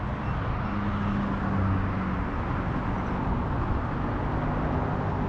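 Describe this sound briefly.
Road traffic noise: a steady rushing of vehicles and tyres on the road, with faint low engine hum.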